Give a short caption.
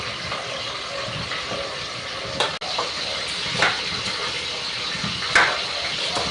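Kitchen knife knocking on a wooden cutting board in scattered sharp taps while red onion is peeled and sliced, over a steady hiss.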